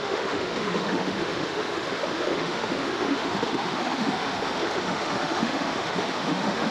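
River water rushing steadily over rocks, an even, continuous wash of flowing water.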